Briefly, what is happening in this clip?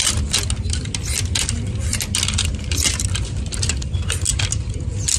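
Clothes hangers clicking and clacking against a metal clothing rack as garments are slid along it, about a dozen sharp irregular clacks over a low steady hum.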